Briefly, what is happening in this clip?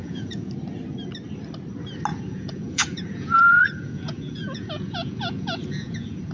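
Rose-ringed parakeets calling: a few short, sharp squawks.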